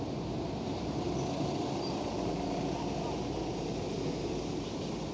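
A city bus's diesel engine and tyres drive past close by and pull away, a heavy steady rumble that swells slightly about a second in, with busy road traffic underneath.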